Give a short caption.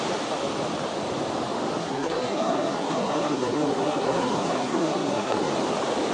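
Ocean surf breaking on the shore.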